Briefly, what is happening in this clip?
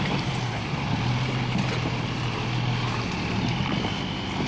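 A heavy logging truck's diesel engine running steadily, a low even drone with a thin high whine riding over it.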